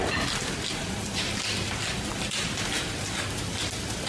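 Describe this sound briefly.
Hand pepper grinder twisted over steak, cracking peppercorns in a run of short irregular clicks and crunches.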